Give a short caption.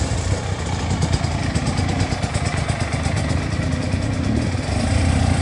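Enduro dirt bike engine running with a steady low drone.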